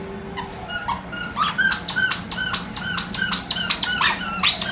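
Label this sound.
squeaky toy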